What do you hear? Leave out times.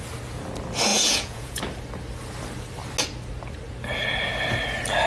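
A person's breath sounds.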